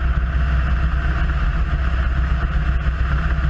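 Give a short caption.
Piper Super Cub in cruise flight: the engine and propeller drone steadily, heard from the tail with a constant rush of wind noise over the microphone.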